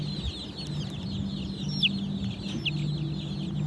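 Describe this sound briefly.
Many chicks cheeping nonstop in quick, high-pitched peeps over a low steady hum.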